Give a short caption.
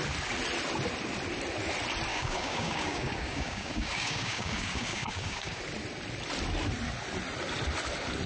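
Wind buffeting the microphone over open sea, with waves lapping.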